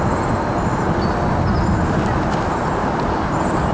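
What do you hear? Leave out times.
Outdoor ambience: a steady low rumble of background noise with faint, short high chirps repeating throughout.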